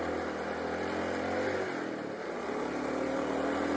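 Cruiser motorcycle engine pulling under acceleration: its note climbs steadily, dips at a gear change about one and a half seconds in, then climbs again.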